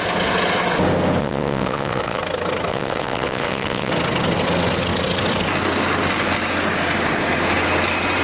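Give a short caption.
Large diesel-powered drum wood grinder running and chipping wood, a steady heavy machine noise whose tone changes abruptly several times.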